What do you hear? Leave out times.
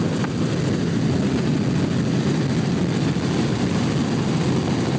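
Light helicopter's engine and rotor noise heard inside the cabin.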